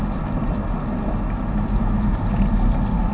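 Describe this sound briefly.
Car driving at an even pace, heard from inside the cabin: a steady low rumble of engine and tyres on the road, with a few faint ticks.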